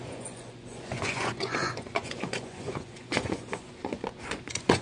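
Small plastic toy figures and a plastic playset being handled: scattered light clicks and taps with some rustling, and a sharper knock near the end.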